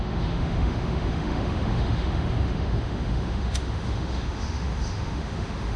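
Outdoor woodland ambience: a steady low rumble with a few faint bird chirps, and one sharp click a little past halfway.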